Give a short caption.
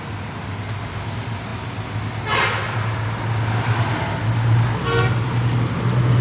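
Road traffic.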